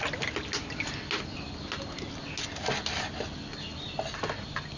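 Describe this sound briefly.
Steel cleaver chopping fresh lemongrass stalks on a round wooden chopping block: sharp knocks at uneven intervals.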